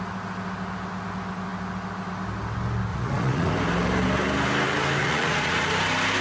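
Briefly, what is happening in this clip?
Supercharged, cammed V8 of a 2014 GMC Sierra running steadily on a chassis dyno.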